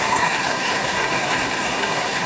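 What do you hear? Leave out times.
Scale RC crawler truck's electric motor and gear drivetrain whining steadily as it drives.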